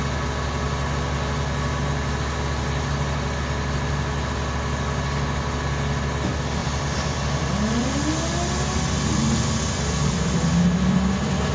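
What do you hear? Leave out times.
Interior of a BKM-32102 trolleybus: a steady electric hum and low rumble.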